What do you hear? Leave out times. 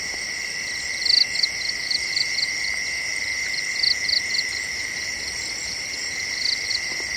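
Insect chorus: a steady high buzzing drone.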